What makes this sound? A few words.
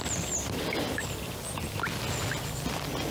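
water splashing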